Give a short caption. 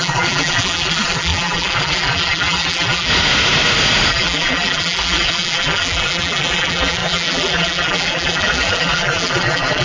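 Airbus A319-131 taxiing at low power, its two IAE V2500 turbofan engines giving a steady jet whine with several high tones held over a rushing hiss.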